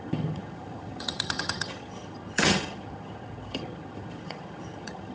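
A quick run of about seven small sharp clicks, then about a second later one much louder sharp snap that dies away quickly, followed by a few faint ticks.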